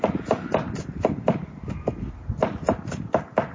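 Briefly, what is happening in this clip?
Chef's knife mincing garlic on a wooden cutting board. After a rough, noisy start with one loud knock.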